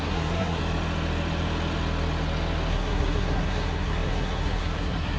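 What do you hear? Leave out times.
John Deere tractor's diesel engine running steadily under load, pulling a 10-foot PTO-driven rotavator that churns through dry soil.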